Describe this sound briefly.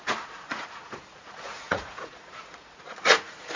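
Stiff, dried wild boar hide crackling and rasping as it is handled and worked with a blade.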